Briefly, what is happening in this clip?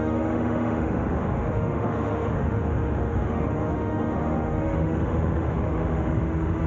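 Paramotor engine and propeller running steadily in flight, its pitch drifting slightly up and down.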